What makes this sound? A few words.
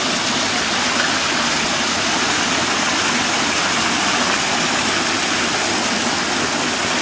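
waterfall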